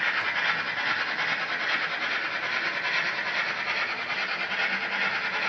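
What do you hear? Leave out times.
Model steam locomotive sound from a DCC sound decoder.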